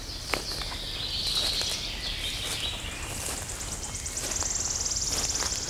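Songbirds singing: a warbling phrase in the first half, then a high, very fast trill over the last couple of seconds. Footsteps and a few sharp twig cracks on the forest floor.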